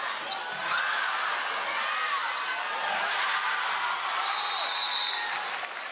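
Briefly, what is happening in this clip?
Live basketball game sound in a gym: the ball bouncing on the hardwood, sneakers squeaking, and a crowd shouting and cheering throughout.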